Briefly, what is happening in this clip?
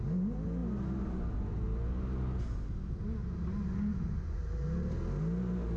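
Several side-by-side UTV engines racing on a dirt track.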